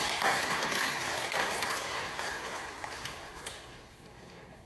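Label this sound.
applause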